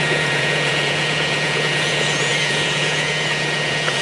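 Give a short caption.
Tractor engine running steadily, driving a tubewell turbine pump, with muddy water gushing from the discharge pipe into a pit.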